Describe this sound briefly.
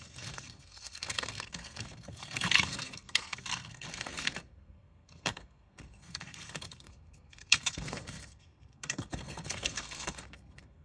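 Dry agarwood chips clattering and rustling as a hand rummages through a heap of them in a plastic tub: dense, irregular light wooden clicks in bursts with short pauses between.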